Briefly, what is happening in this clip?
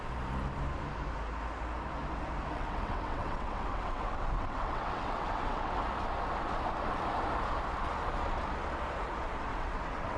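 City road traffic noise heard from a riding cyclist, with wind rushing over the microphone.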